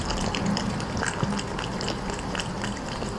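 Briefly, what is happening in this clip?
Two cats chewing and licking chunks of wet tuna from a plate: faint, quick smacking clicks.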